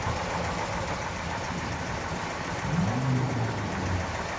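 The Charger's factory 426 Hemi V8 idling, with a brief rise in engine pitch about three seconds in that settles back.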